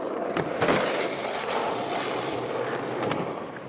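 Skateboard wheels rolling over a concrete skatepark and ramp, with a sharp clack of the board about a second in and another near the end.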